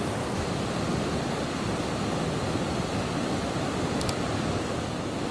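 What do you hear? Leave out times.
Steady rushing of running water, a stream or river.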